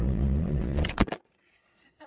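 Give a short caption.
Van engine running, heard from inside the cab as a loud steady low drone.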